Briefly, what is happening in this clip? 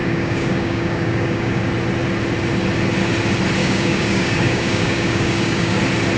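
PDQ ProTouch tandem friction car wash running on a car in the bay: a steady machine hum with a constant low tone, under the hiss of water spray and spinning cloth brushes.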